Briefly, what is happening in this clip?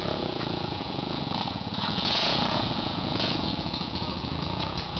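Trail motorcycle engine running, its pitch rising and falling as the throttle is worked.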